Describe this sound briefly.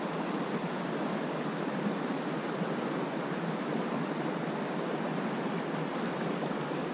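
Stream water rushing steadily over a shallow rocky riffle.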